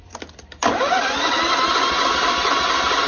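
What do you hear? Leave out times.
SF2600F inverter generator being cranked without starting.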